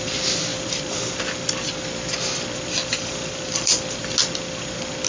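Small craft scissors snipping: two sharp snips about half a second apart a little past halfway, then a quick double click near the end, over a faint steady hum.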